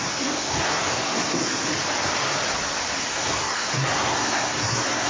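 Steady rush of moving water in a polar bear's pool enclosure.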